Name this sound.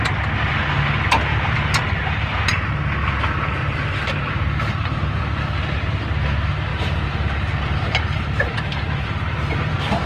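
wrench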